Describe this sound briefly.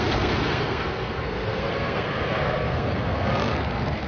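Lockheed Martin F-35A Lightning II's Pratt & Whitney F135 afterburning turbofan loud through a display pass.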